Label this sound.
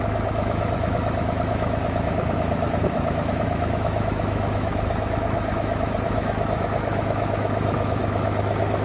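tractor engine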